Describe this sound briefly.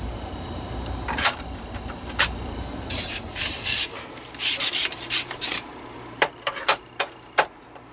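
Plastic housing of a Honeywell HW-690 window fan being handled on a workbench, giving scattered clicks, knocks and rubbing.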